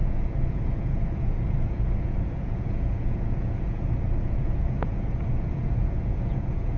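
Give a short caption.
Engine and road noise of a moving vehicle heard from inside it.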